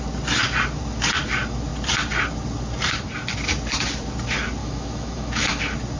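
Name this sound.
kitchen utensils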